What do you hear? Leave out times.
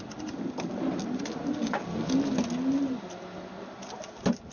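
A pigeon cooing in a run of low notes that rise and fall, with scattered clicks and knocks.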